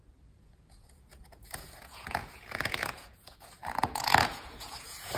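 Paper rustling as a picture book's page is handled and turned: a run of soft swishes, starting after about a second and a half of near quiet.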